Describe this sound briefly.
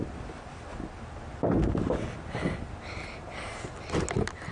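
Thumps and knocks from someone clambering over a wooden rail.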